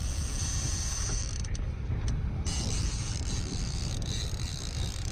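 Conventional trolling reel cranked steadily under load from a hooked albacore tuna, its gears and handle clicking and creaking, over a steady low rumble.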